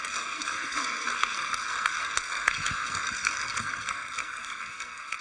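Audience and panel applauding, an even clatter of clapping hands that tapers off near the end.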